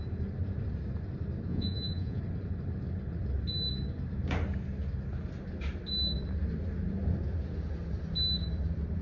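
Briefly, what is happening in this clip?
Otis Series 7 elevator car travelling upward.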